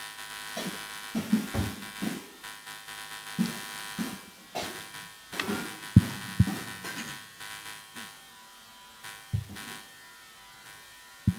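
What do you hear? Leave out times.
Steady electrical buzz and hum from a stage sound system.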